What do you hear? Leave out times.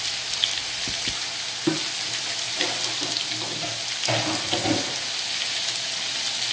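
Blackened redfish fillets sizzling in butter and oil in a cast-iron skillet, a steady, quiet frying hiss.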